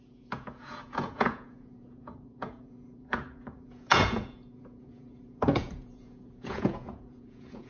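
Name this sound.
hammer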